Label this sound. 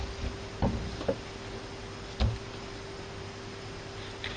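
knife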